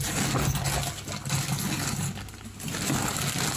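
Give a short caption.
Clear plastic bag crinkling and rustling in repeated bursts as a backpack is pulled out of it and unwrapped.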